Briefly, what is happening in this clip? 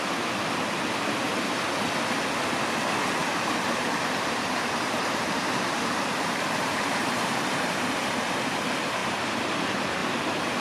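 A steady, unbroken rushing noise with no pauses or changes, like a stream or waterfall.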